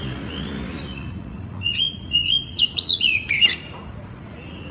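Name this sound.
magpie-robin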